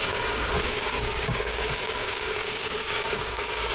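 A beef roast and chopped garlic sizzling steadily in hot oil in the nonstick inner pot of a Cuisinart electric pressure cooker, with a few light knocks.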